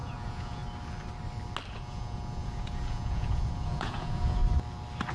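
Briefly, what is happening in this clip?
Softballs popping into a catcher's mitt.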